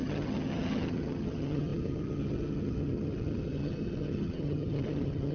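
Honda XRE 300's single-cylinder engine running steadily at road speed, its tone sinking slightly and fading into the background about halfway through. Heavy wind rush on the microphone runs underneath throughout.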